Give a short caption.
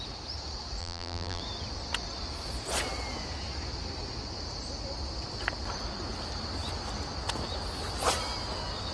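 Steady high-pitched insect chorus over a low rumble.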